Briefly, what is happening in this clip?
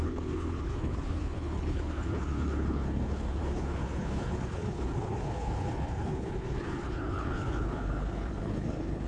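Go-kart engine running hard, heard from onboard, its pitch rising and falling over and over as the kart accelerates and slows through the corners.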